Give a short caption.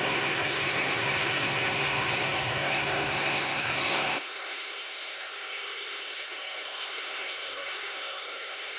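Electric angle grinder with a wire cup brush running steadily against a charred wooden board, scrubbing off the burnt surface layer to expose the grain.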